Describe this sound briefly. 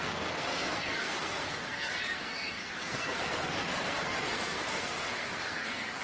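Ocean surf: waves breaking and washing.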